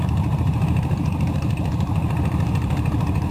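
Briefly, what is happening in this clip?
Red Fokker triplane's engine running steadily as the aircraft taxis on the ground, a loud, even throbbing of engine and propeller.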